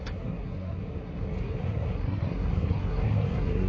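Tractor engine running steadily, heard from inside the cab as a low rumble with a steady hum, slowly growing louder.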